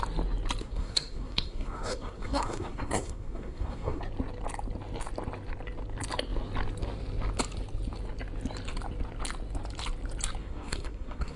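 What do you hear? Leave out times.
Close-miked eating sounds of someone chewing boiled lamb on the bone.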